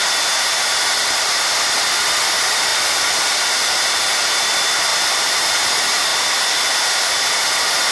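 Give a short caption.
Angle grinder fitted with a sandpaper disc running steadily, a continuous whine over hiss.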